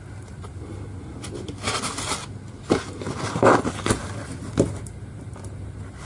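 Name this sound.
paper handling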